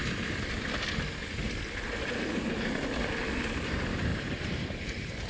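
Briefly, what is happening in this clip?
Wind rushing over a chest-mounted GoPro's microphone while a Trek Rail 7 electric mountain bike is ridden along a dirt trail, with tyre noise and occasional knocks and rattles from the bike over the ground.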